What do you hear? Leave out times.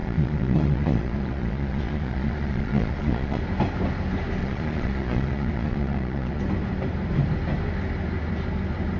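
KiHa 40 series diesel railcar heard from inside the cabin as it runs slowly into a station, with a steady low engine hum and wheel and rail-joint knocks.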